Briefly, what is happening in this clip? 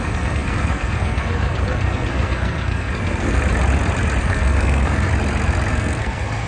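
Engines of vintage tractors, blue Fordsons among them, running at low revs as one after another drives slowly past, a steady engine sound that swells a little as each tractor comes close.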